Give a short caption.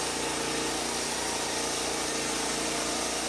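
Portable band sawmill running and cutting through a log: the engine's steady drone under load together with the even hiss of the band blade sawing wood.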